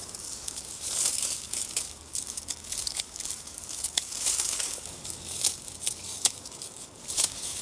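Spent pea vines rustling and crackling as they are pulled off a wire trellis, in uneven swells with a few sharp crackles.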